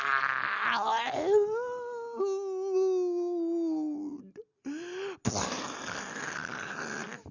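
A voice groaning and wailing in long, drawn-out cries whose pitch slides down, then, after a short break, a harsh, rasping straining noise for about two seconds that cuts off near the end. It is acted screaming and straining.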